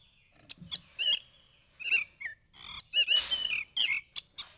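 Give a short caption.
Caged oriental magpie-robin (kacer) singing at close range.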